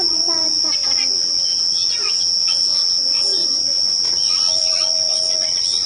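A steady, high-pitched chorus of night insects, with faint voices talking in the background.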